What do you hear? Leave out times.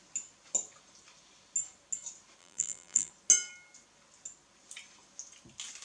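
Metal fork clinking and scraping against a bowl of noodles in irregular taps.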